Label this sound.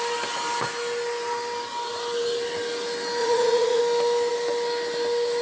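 vacuum cleaner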